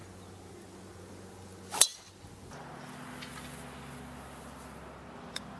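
A golf club striking a ball off the tee: one sharp crack about one and a half seconds in, over a steady low hum. A fainter click follows near the end.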